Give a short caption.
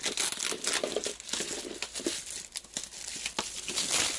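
Plastic shrink-wrap crinkling and tearing as a sealed gift bundle box is unwrapped.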